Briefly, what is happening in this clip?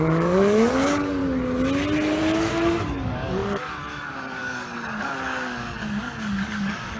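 Rally car engines at full throttle, several cars in turn.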